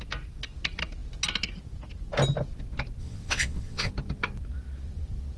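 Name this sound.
floor jack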